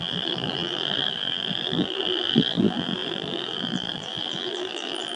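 A chorus of frogs trilling steadily in a high, even drone, with a faint fast ticking trill above it near the end.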